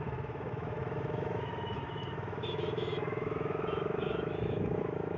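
Motorcycle engine running steadily under way, with an even pulse. A few brief high-pitched tones sound about three and four seconds in.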